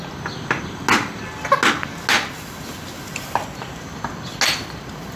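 A series of about eight sharp, irregular taps and knocks, spread over several seconds, over a low steady background.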